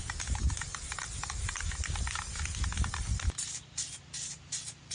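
Aerosol spray-paint can hissing, with many clicks over it, for about three and a half seconds. Then it breaks into short separate bursts of spray.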